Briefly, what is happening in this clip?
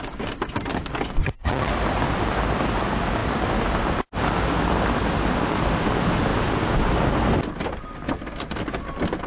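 Heavy rain falling.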